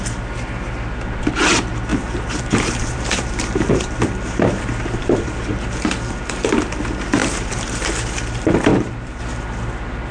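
Hands opening and handling a mini helmet box: irregular taps, clicks and rustles of packaging, over a steady low hum.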